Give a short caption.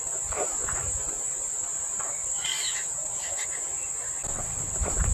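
Insects chirring in one steady, high-pitched drone.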